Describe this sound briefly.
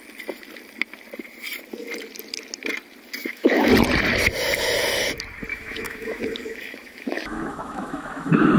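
Underwater sound through a diver's camera: scattered clicks and crackles.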